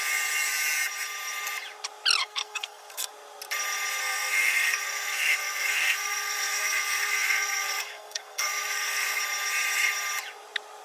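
Wood lathe running with a steady whine while a bowl gouge shaves the spinning bowl blank, thought to be black locust: three long cutting passes of hissing shavings, with short pauses and a few sharp clicks between them.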